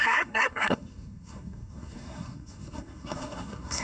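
A young girl's excited high-pitched squeals, a quick run of short rising-and-falling cries in about the first second, then quiet apart from a faint low hum.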